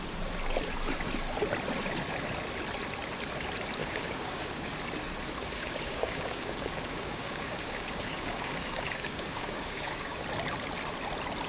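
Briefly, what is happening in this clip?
Water rushing and swirling down a floor drain in a steady stream as the cleared drain empties the flood.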